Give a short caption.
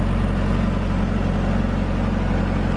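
SkyTrak telehandler's diesel engine running.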